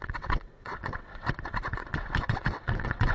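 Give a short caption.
Skis scraping and hissing over hard-packed groomed snow during a downhill run, with a constant clatter of small knocks and low rumbling gusts of wind on the microphone. The level rises and falls in waves.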